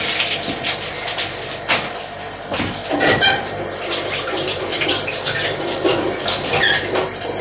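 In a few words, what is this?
water tap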